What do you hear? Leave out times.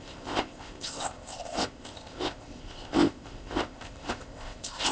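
Close-miked chewing of powdery freezer frost.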